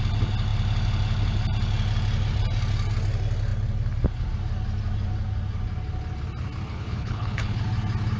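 RAM pickup truck's engine idling steadily with a low hum. Near the end there is a short hiss as a pencil tyre gauge is pressed onto a valve stem.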